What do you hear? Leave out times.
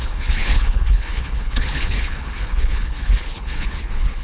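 Mountain bike riding over dirt and slickrock trail, with wind buffeting the camera microphone as a constant low rumble. Tyre and bike rattle over the rock swell and fade in surges.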